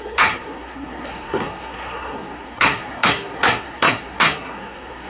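Hammer blows on a metal punch held against the end cover of a small finned electric motor, metal on metal, knocking the cover loose to take the motor apart. Two blows near the start, then a run of five quick blows about two and a half seconds in.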